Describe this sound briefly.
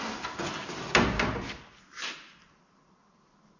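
Scraping and rustling with several heavy knocks.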